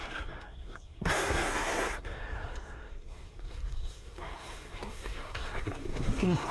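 A hooked bass and a mass of weed slop being hauled through the water to the bank on braided line, with a burst of splashing about a second in that lasts about a second.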